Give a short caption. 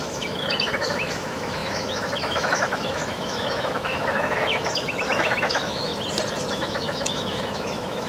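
A chorus of frogs croaking in rattling, pulsed calls over steady background noise.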